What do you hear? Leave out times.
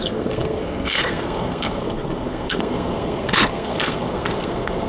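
Steel shovel blade being driven into dry dirt.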